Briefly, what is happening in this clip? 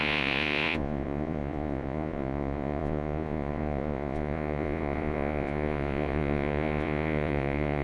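O-gauge model trains running on the layout's three-rail track, a loud steady rolling noise of wheels and motors.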